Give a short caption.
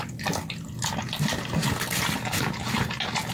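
A dog eating a moist meal of rice, beans and chicken from a plastic tub, with quick, continuous smacking and chewing.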